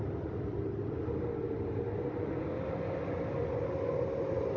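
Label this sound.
truck engine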